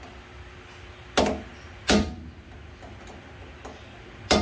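Hammer striking a flat-blade screwdriver set against a rear wheel hub nut, staking the nut's collar to lock it: three sharp metallic blows, about one and a half seconds in, just after two seconds, and near the end.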